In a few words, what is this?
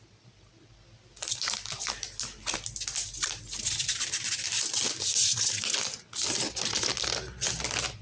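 booster pack wrapper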